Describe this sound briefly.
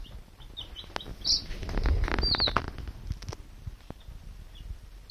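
Baby chicks peeping.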